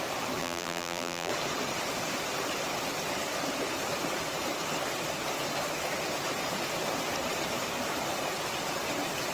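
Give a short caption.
River water rushing, a steady even sound that does not change.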